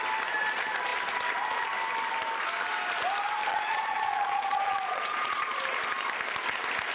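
An audience applauding steadily, with a few drawn-out voices calling out over the clapping.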